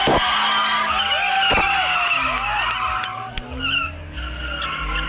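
A car drifting: its tyres squeal in long, wavering tones while the engine note keeps rising and falling.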